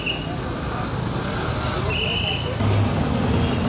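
Outdoor street ambience: steady traffic noise with a murmur of voices, and two short high-pitched tones, one at the start and another about two seconds later.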